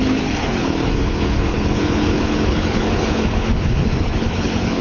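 Motorcycle engine running steadily in gear while riding at around 35 km/h and gently gaining speed, under wind and road noise.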